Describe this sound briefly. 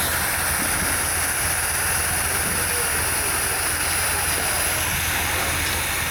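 Steady hiss of outdoor background noise, even and unbroken, with no distinct sounds standing out.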